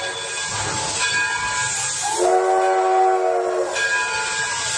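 Steam whistle of the Edison steam locomotive giving one long blast, starting about two and a half seconds in and lasting about a second and a half. It sounds over the steady hiss of steam from the moving locomotive.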